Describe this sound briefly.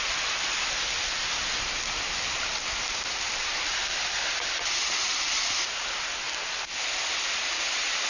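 Steady rushing of a waterfall.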